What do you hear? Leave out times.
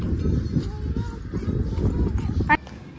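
Wind buffeting the microphone.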